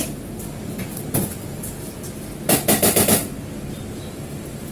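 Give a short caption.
Guinea pigs crunching crisp fresh vegetables.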